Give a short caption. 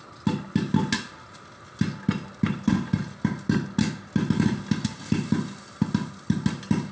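Popcorn kernels popping in hot oil inside a covered pan.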